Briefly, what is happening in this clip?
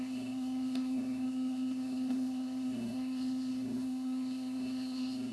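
A steady electrical hum.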